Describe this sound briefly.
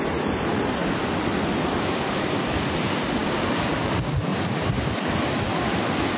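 Waterfall plunging into a rock pool.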